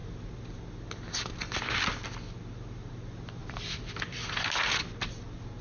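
Rustling and brushing of hands and clothing in two short bursts, about one and a half seconds in and again around four and a half seconds in, over a low steady hum.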